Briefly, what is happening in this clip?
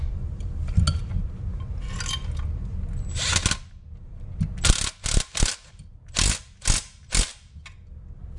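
Cordless drill-driver running a bolt into a steel pedal bracket.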